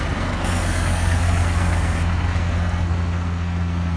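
Diesel engine of a loaded dump truck running steadily at low speed as the truck pulls past and away, a deep steady drone. A high hiss sounds for about a second and a half near the start.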